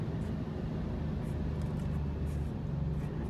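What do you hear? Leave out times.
Alfa Romeo Giulia Quadrifoglio's twin-turbo V6, heard from inside the cabin, pulling hard with its pitch climbing and stepping through gear changes.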